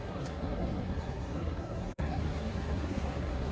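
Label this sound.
engine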